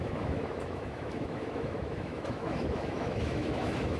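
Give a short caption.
Passenger train running over a steel truss rail bridge, a steady rumble with wind on the microphone.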